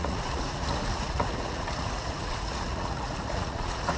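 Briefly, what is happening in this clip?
Wind buffeting the microphone and water rushing along the hull of a sailing yacht heeled over under sail, with a few sharp slaps or knocks.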